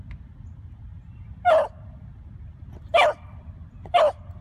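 Beagle puppy barking three times: one short bark about one and a half seconds in, then two more a second or so apart.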